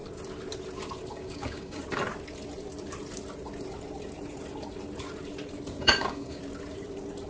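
Ceramic cups being rinsed and handled at a sink, with faint running tap water: a soft knock about one and a half seconds in and one sharp clink of a cup set down about five and a half seconds in. A faint steady hum sits underneath.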